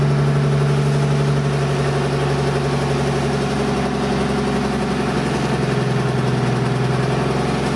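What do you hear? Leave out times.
Outrigger boat's engine running steadily under way.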